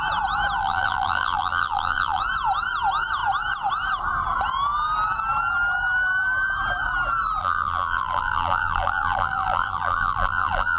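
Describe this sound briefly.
Several emergency vehicle sirens sounding together from ambulances and police vehicles driving past. Slow rising-and-falling wails overlap with fast yelps.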